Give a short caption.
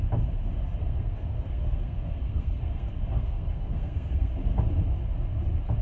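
Passenger train running along the track: a steady low rumble of the carriage, with the wheels clicking over rail joints now and then.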